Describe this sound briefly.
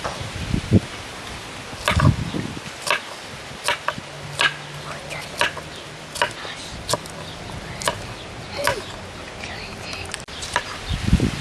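Knife chopping on a cutting board.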